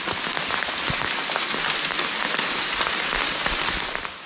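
Hail falling hard, a dense patter of many small ticks that fades away near the end.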